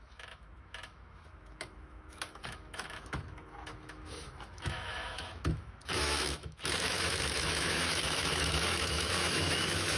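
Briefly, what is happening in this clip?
Cordless drill boring into red brick.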